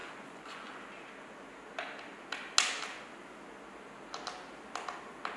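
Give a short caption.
Small metal screws clinking and tapping against a steel bracket as they are handled and set in place by hand.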